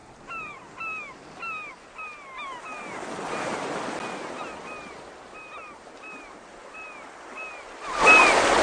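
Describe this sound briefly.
Waves washing in and breaking on a beach in three swells.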